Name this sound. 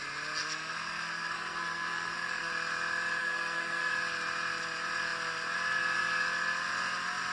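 snowmobile engine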